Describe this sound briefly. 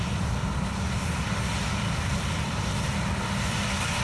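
John Deere combine harvesting soybeans: a steady engine drone with machinery noise, growing slightly louder as the combine comes closer.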